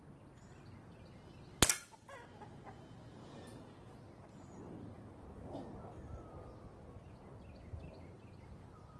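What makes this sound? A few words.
BB pistol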